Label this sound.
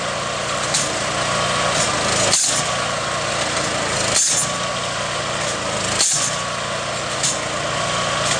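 pile hammer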